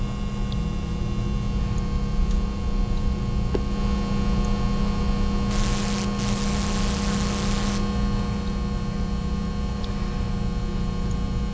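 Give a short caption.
A steady electrical mains-type hum with several fixed tones layered in it, holding level throughout.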